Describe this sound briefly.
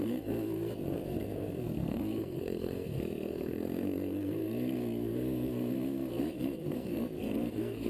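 Racing quad's engine heard from onboard under hard riding, its revs climbing and falling over and over as the rider opens and closes the throttle and shifts.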